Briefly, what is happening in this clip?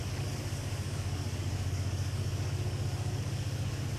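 Steady low machinery hum with a constant hiss behind it, the running noise of industrial plant equipment.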